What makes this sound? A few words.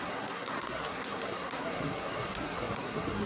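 handling clicks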